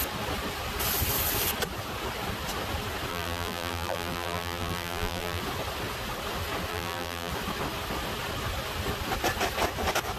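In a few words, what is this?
welder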